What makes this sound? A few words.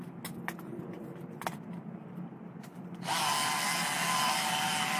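hedge trimmer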